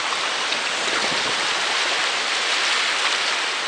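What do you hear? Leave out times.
Whitewater river rapids rushing steadily around an inflatable raft.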